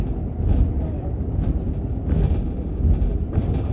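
Steady low rumble of a moving city bus heard from inside, with short rattles every half second or so.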